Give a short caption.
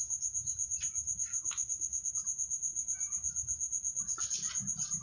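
An insect's high, rapidly pulsing trill, cricket-like and steady throughout.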